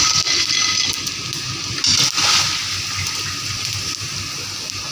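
Hot oil sizzling steadily around papad deep-frying in a kadai, with light clicks and rattles as the crisp fried pieces are scooped out and dropped onto a plate. The sizzle swells louder at the start and again about two seconds in.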